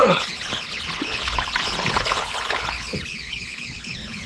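Baitcasting reel being cranked fast to bring in a hooked bass, a dense whirring hiss with fine rapid ticks, easing off after about three and a half seconds. A few short squeaks slide downward in pitch over it, the first right at the start.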